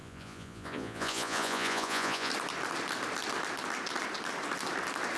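Audience applauding: many people's clapping breaks out about half a second in and keeps going.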